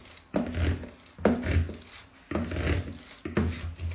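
A hand-held spiral whisk worked up and down through thick pancake batter in a plastic bowl, folding beaten egg whites in. Strokes come about once a second, each a dull thud with a brief swish.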